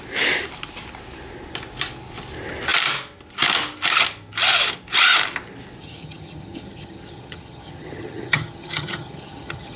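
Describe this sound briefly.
Power drill with a socket extension spinning out the 10 mm bolts that hold an engine's rear timing belt cover.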